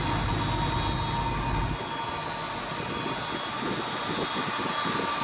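Ship engine-room machinery running: a steady mechanical drone with a constant whine and hiss. The deep rumble drops away sharply about one and a half seconds in, leaving the higher whine.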